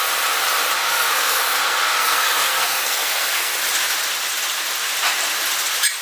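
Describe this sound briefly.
Wood lathe spinning a turned spindle while sandpaper is held against the turning wood, a steady rubbing hiss.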